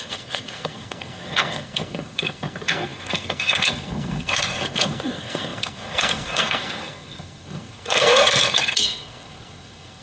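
Handling of an engine-oil dipstick: a paper towel rustling, with light clicks and scrapes as the metal dipstick is wiped, slid into its tube and drawn out again. A louder scrape of about a second near the end finishes in a sharp click.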